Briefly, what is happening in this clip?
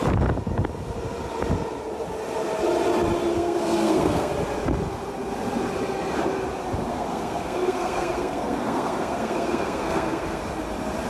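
Long Island Rail Road M7 electric train passing close by.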